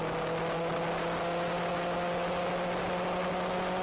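Motorcycle engine heard from on board while riding, its revs climbing slowly and steadily as it pulls in gear, over a constant rush of wind and road noise.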